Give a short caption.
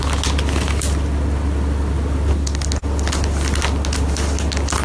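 Crinkly plastic cat-toy packaging crackling in short, scattered bursts as it is pawed and handled, over a steady low hum.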